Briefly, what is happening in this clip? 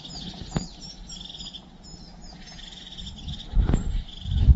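Small songbirds calling in a pine forest: a string of rapid high trills and short chirps.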